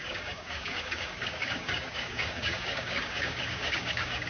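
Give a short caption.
Many clocks ticking at once.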